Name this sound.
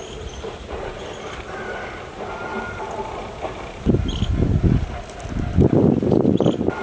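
ladle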